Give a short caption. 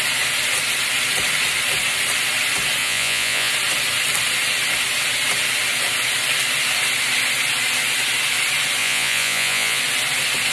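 Beef short rib searing in a hot pan, a steady sizzle throughout.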